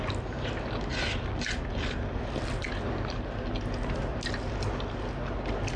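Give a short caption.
Eating rice with the hand: fingers mixing wet rice and egg curry and scraping against the plate, with many small clicks and chewing sounds over a steady low hum.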